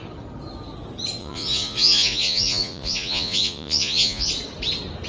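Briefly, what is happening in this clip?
Wild songbirds chirping and twittering.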